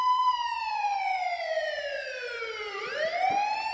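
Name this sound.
siren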